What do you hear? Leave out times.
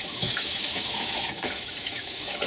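Miniature vertical steam pump running, giving a steady hiss and rush of water with occasional sharp clicks from its valve gear.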